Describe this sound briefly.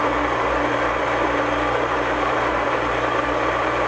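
Electric irrigation-type water pump running steadily with a constant hum, held on by its pressure switch while it is being primed, with water and air rushing through it.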